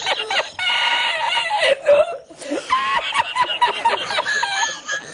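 A man laughing uncontrollably, a high-pitched, squeaky laugh in quick repeated pulses, with a brief catch of breath about halfway through.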